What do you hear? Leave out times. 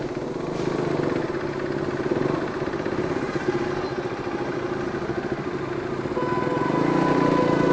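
KTM Duke 200's single-cylinder engine running at low speed in slow traffic.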